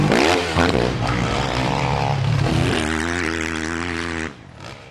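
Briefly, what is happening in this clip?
Motocross bike engine revving up and down over and over, its pitch climbing and falling with each burst of throttle and shift.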